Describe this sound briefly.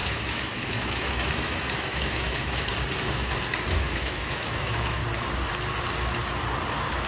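Model passenger train pulled by a Fepasa V8 locomotive model running on the layout's track: a steady rumbling whirr of the motor and wheels on the rails, growing slightly louder as the train approaches.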